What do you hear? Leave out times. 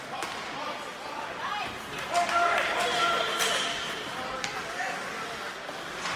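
Ice hockey game play in a rink: repeated thuds and slams of pucks and players against the boards and sticks on the puck.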